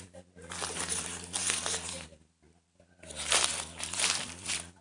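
Crinkly rustling of a diaper and its tabs being handled and folded, in two bursts of about a second and a half each.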